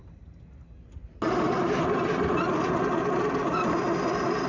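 The 1927 American LaFrance pumper's engine, choked, runs steadily. It comes in suddenly about one and a half seconds in, after a near-quiet stretch.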